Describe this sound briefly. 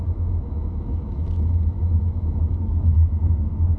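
Car cabin noise while driving.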